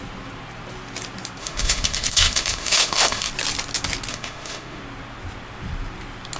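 A foil trading-card pack wrapper is torn open and crinkled by hand. There is a short burst of loud crackling tearing about one and a half seconds in, followed by quieter rustling and clicks as the cards are handled.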